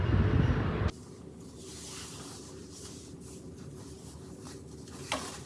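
Outdoor ambient noise with a low rumble that cuts off suddenly just over half a second in, giving way to quiet room tone with faint fabric rustling as an apron is tied, and one short soft click near the end.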